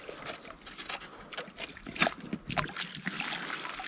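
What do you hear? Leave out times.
A hand landing net being swept through shallow seawater and weed, with small irregular splashes and sloshing.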